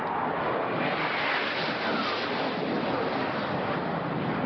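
Loud, steady rushing roar of a Sukhoi Su-24's twin jet engines making a low pass over the ship, mixed with wind on the microphone.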